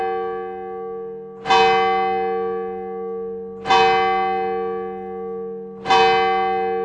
Carillon du Beffroi d'Aire-sur-la-Lys (Pas-de-Calais)
Prise de sons à l'intérieur du Beffroi.
Hauts-de-France, France métropolitaine, France, 2 June 2020